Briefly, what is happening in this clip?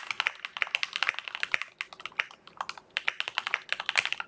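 Fast continuous typing on an EasySMX KW75 mechanical keyboard with lubed Gateron Milky Yellow linear switches, a tape mod and Akko ASA keycaps, with a few short pauses. The keypresses are dense clicks and clacks heard through a webcam microphone.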